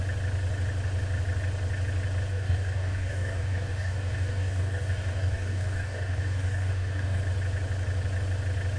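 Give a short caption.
Off-road vehicle's engine idling steadily while the vehicle stands still, heard from inside the cab.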